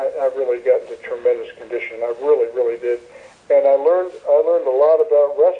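Speech only: a man talking continuously, his voice thin and cut off at the top as over a phone line.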